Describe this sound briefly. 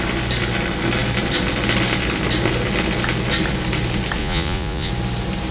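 Hot milk poured in a thin stream into a mug of whipped coffee, a soft steady hiss of liquid splashing and frothing into the foam.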